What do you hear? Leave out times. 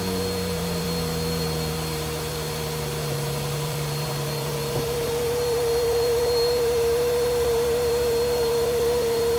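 Bissell PowerForce bagless upright vacuum cleaner running steadily with a constant motor whine.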